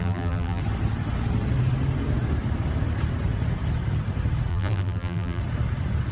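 Steady low rumble of motorcycle traffic heard while riding alongside: engines running with road and wind noise. A short sharp click about four and a half seconds in.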